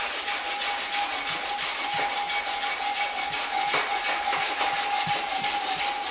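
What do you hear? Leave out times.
Hand-polishing a thin metal rod of a stone sculpture's support with a strip of polishing material worked rapidly back and forth: a dense, scratchy rubbing to re-shine the metal.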